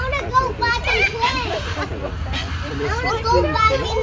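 Children's voices chattering and calling out, high-pitched and overlapping, over a steady low rumble.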